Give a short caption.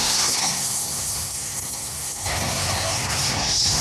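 High-pressure water jet from an HTP shed-cleaning pump's hose spraying onto a concrete cow-shed floor, a steady hiss. The pump motor hums steadily and low underneath.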